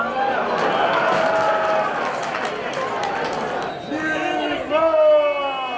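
Shouting voices at a football match over a haze of stadium crowd noise. A loud, drawn-out shout falls in pitch about four and a half seconds in.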